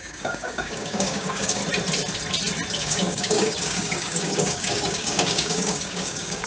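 Meat broth boiling in an enamel pot on a gas stove: a steady bubbling of many small pops that rises in about half a second in, and breaks off abruptly near the end.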